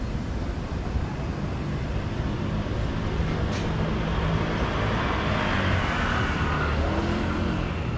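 Street traffic: a steady rumble of cars on the road, swelling as a vehicle passes about four to seven seconds in.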